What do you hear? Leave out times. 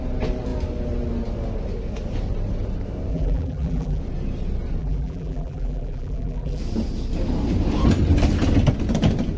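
MAZ-105 city bus heard from inside.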